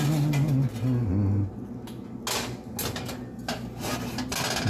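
A cast iron skillet clanking against an electric stove's coil burner: several sharp knocks and clatters over a couple of seconds as the pan is set down and moved about.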